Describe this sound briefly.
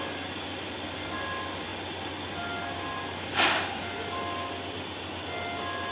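Steam locomotive C11 325 standing on a turntable, hissing steadily.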